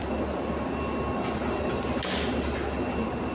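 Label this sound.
espresso machine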